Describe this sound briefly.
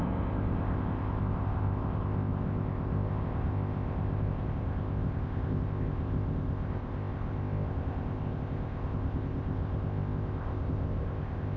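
Steady, deep rumble of tyre and road noise with engine hum from a car driving at expressway speed through a road tunnel.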